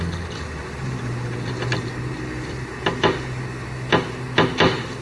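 Eurasian nuthatch pecking at a window pane: sharp, irregular knocks on the glass, several in quick pairs, the loudest near the end.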